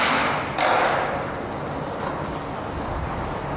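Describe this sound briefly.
Skateboard wheels rolling over paving, broken by sharp clacks and scrapes of the board.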